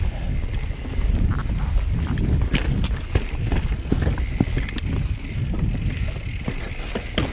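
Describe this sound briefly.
Mountain bike rolling down rocky singletrack: the bike rattles over rock and dirt with many sharp clicks and knocks on top of a steady low rumble.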